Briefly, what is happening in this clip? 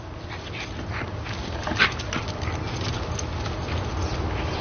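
A dog chasing and tugging the lure of a flirt pole, making short whining sounds, with a metal collar jingling over a steady low rumble.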